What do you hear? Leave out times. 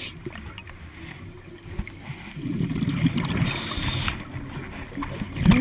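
Scuba diver breathing through a regulator underwater: a short hiss on each inhale.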